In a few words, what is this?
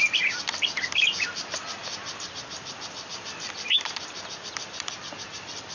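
bulbul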